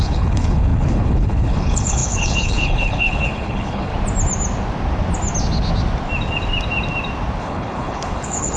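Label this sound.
bird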